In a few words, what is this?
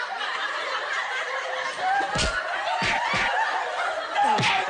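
laughter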